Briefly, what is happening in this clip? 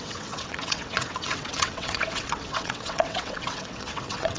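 A hand squishing and stirring a runny egg, oil and yogurt mixture in a stainless steel bowl: a quick, irregular run of wet squelches and small splashes.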